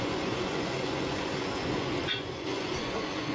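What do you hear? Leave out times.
Machinery running steadily with a hum and a few sharp knocks.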